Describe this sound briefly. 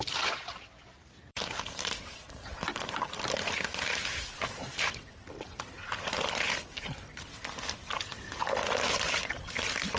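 Footsteps through wet grass and shallow mud: irregular rustling, crackling and squelching in uneven bursts.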